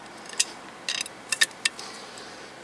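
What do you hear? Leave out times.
Metal hand tools clinking and clicking: a ratchet on a long extension handled and worked at the rear brake caliper bracket.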